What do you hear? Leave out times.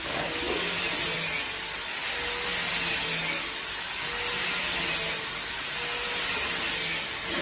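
Dishes being scrubbed by hand at a kitchen sink.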